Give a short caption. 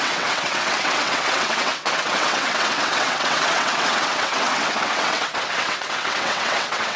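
A long string of Chinese firecrackers going off in a continuous rapid crackle of bangs.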